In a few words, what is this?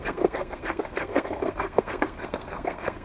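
wood scraping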